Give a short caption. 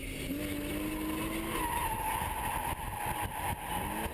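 BMW M3 engine heard from inside the cabin, revving hard, climbing and dropping in pitch again and again through the slides. The tires squeal in long drawn-out squeals several times as the car drifts.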